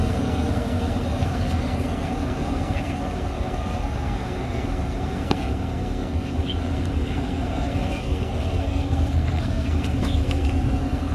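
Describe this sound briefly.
Chevrolet Silverado pickup's engine idling steadily.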